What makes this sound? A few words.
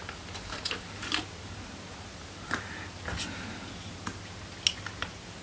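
plastic parts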